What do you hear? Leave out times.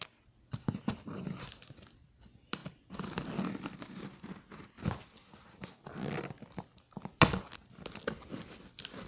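A cardboard shipping box being opened by hand: packing tape tearing and cardboard and its contents crinkling and rustling, broken by sharp knocks and clicks.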